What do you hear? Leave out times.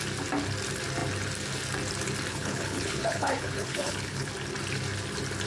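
Rohu fish steaks sizzling steadily as they shallow-fry in hot oil in a pan. A fork now and then clicks against the pan as the pieces are moved.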